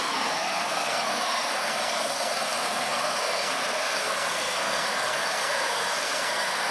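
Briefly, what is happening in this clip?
Eurocopter EC120 Colibri helicopter running on the ground with its single Turbomeca Arrius turboshaft engine and rotors turning, a steady loud turbine whine with high-pitched tones over the rotor noise.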